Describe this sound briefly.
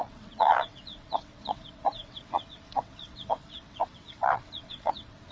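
Domestic chicks peeping.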